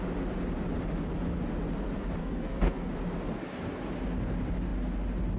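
Wind buffeting the microphone on the open deck of a ferry under way, over a steady low rumble. A single sharp click sounds a little past halfway.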